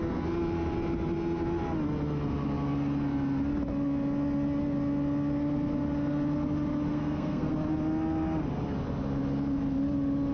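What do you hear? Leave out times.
Racing sport bike engine held at high revs, its pitch rising and falling with the throttle and dropping suddenly a few times as it changes gear.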